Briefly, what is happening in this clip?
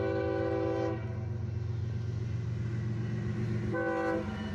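BNSF diesel freight locomotives sounding their air horn for a road crossing.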